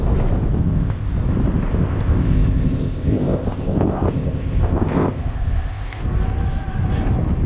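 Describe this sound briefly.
Wind buffeting the camera microphone with a loud, low rumble.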